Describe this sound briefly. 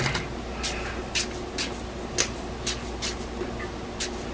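A freshly harvested potato being scrubbed clean by hand.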